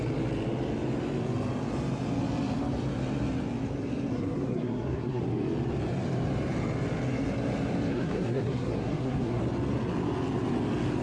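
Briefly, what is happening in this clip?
A field of V8 modified race cars running laps on an oval track: several engines at once, their pitch rising and falling continually as the cars go round.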